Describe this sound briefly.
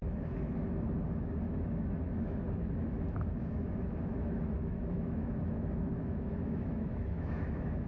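Steady low rumble of wind and road noise from riding a bicycle along a road, with a few faint clicks scattered through it.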